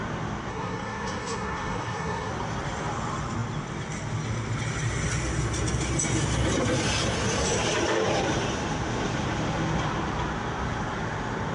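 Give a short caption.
Steady road traffic noise.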